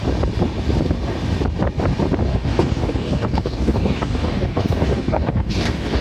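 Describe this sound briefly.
Train running at speed, heard from on board the Humsafar Express: a steady rumble of the coach with a continuous, irregular clatter of wheels on the track.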